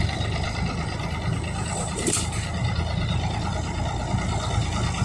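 Distant Al-Ghazi (Fiat) tractor engine running faintly and steadily. A single sharp click about two seconds in.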